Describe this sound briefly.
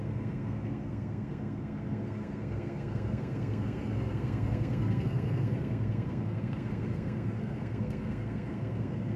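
Semi truck's diesel engine running steadily at highway speed, heard from inside the cab with tyre and road noise.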